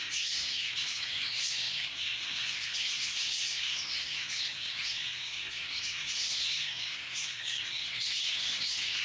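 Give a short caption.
A flock of budgerigars chattering: many short chirps and warbles overlapping into a steady, dense twitter.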